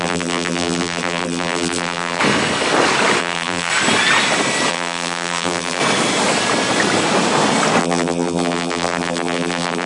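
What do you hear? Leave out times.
Gusty wind buffeting the microphone in uneven gusts. Under it runs the faint thin whine of the Carbon-Z Cub's electric motor and propeller as the model flies over.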